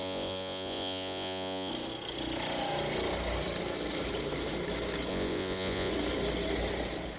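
Benchtop hollow-chisel mortiser running with a steady motor hum. About two seconds in, its half-inch chisel and centre auger bit plunge into a heart pine leg, and the cutting grows louder for about four seconds before dying away near the end.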